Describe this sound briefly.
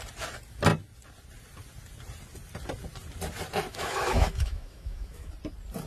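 Kitchen knife cutting and scraping raw sturgeon on a plastic sheet laid over a wooden board: scattered sharp knocks of the blade on the board, with stretches of scraping and plastic rustling.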